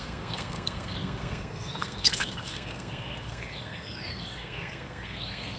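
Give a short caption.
Outdoor bird calls.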